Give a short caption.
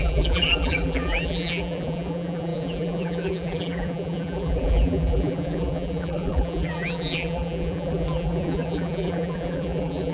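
Birds calling.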